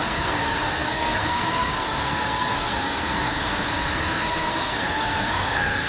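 Cinewoop FPV drone's brushless motors and ducted propellers whining with a loud hiss, the whine wavering slightly in pitch, dipping about two and a half seconds in and again near the end.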